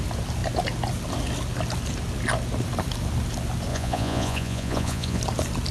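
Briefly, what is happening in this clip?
A dog chewing and licking quietly.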